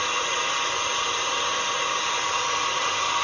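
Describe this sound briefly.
A steady machine whir and hiss, like a motor or fan running at a constant speed, with a fixed hum in it that does not change.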